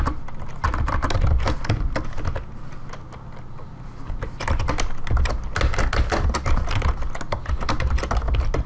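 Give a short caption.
Fast typing on a computer keyboard: continuous runs of key clicks, broken by a few brief pauses.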